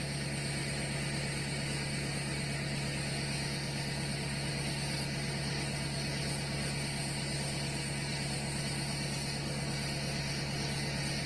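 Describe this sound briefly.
LML Duramax 6.6-litre turbo-diesel V8 idling steadily after a cold start, through a 5-inch straight pipe that exits at an 8-inch axle-dump tip, with a deep, even exhaust drone.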